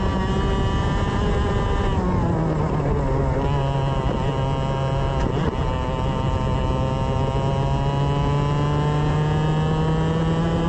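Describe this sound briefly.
125 cc two-stroke TaG racing kart engine at race pace.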